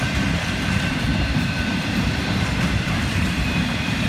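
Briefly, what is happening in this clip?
Empty intermodal well cars of a freight train rolling past: a steady rumble of steel wheels on the rails with clickety-clack over the joints and a faint high ringing from the wheels.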